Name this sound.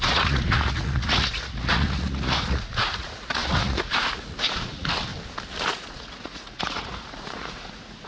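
footsteps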